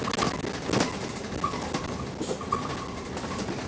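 Inside a Scania K310UD double-decker bus on the move: a steady rumble of engine and road noise, with frequent irregular rattles and clatters from the interior fittings.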